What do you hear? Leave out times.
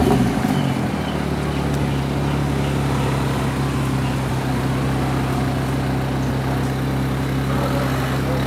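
BMW 1M's twin-turbo inline-six starting through an Akrapovic exhaust.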